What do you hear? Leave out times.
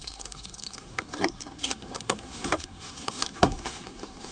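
Water running from the tap of a water container mounted on the back of a Land Rover Defender, with hands working at it.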